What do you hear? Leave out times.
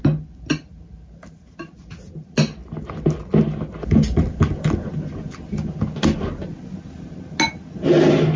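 A spatula scraping and tapping against glass mixing bowls while batter is folded.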